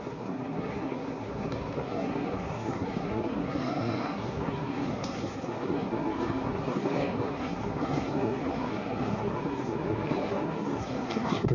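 A steady whooshing background noise, with a few faint clicks from hair-cutting shears and a comb. Near the end comes a brief louder low thump.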